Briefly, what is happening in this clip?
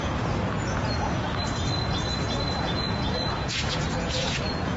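A few faint, sharp pops of tennis balls being struck and bouncing during a rally.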